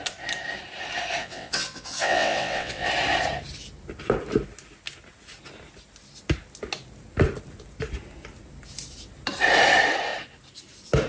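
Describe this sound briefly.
Batter being scraped from a ceramic bowl into a metal bundt pan with a silicone spatula: three faint stretches of soft scraping, with several sharp taps and knocks of the spatula and bowl in between.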